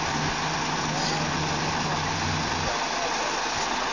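Heavy diesel engine of a mobile crane running steadily while it holds a load on the hook. Its low hum drops away about two and a half seconds in.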